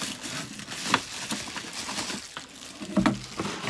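Cardboard packaging and bubble wrap rustling and scraping with scattered small clicks as a wrapped camera is lifted out of its box.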